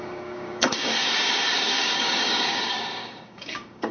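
VacMaster 215 chamber vacuum sealer ending its cycle. The pump hums steadily, then a click about a second in, and a loud hiss of air rushing back into the chamber for about two seconds before it fades; the returning air pressure presses the lids down and seals the jars. Another click comes near the end as the lid lifts.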